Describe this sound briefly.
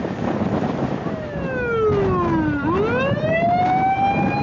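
Sirens of several Japanese fire engines overlapping one another as the convoy moves off.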